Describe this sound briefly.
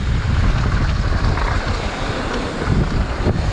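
Mountain bike descending a dirt trail at speed: wind rushing over the action camera's microphone with a steady low rumble from the tyres and trail, dipping briefly a couple of times.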